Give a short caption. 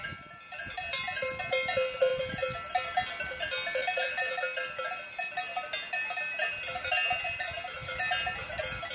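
Many cowbells on a herd of brown cows ringing and clanking together unevenly as the cows walk and graze, a dense, continuous jangle of overlapping bell tones.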